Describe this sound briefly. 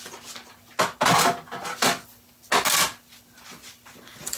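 Paper and plastic handling: a few short rustles and taps as die-cutting plates are moved aside and a die-cut cardstock ornament is worked free of its sheet.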